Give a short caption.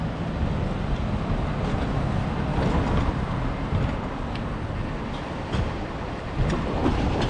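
Wind rumbling on the microphone and street noise during a bicycle ride through city traffic.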